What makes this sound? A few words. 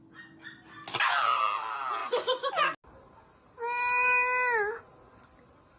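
dog and cat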